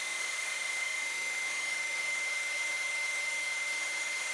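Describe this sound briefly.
Dyson vacuum cleaners, a V10 cordless stick and a full-size corded model, switched on together and running at full suction in a water-column lift test.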